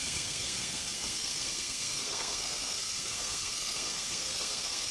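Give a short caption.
Zipline trolley pulleys running down the steel cable.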